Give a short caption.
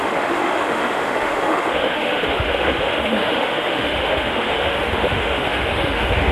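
River water rushing over rocks in shallow rapids: a steady, even wash of water noise.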